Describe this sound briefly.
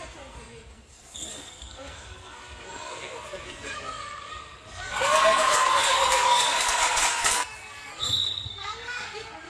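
Youth handball game in a sports hall: a handball bouncing on the hall floor amid high-pitched children's shouts and calls.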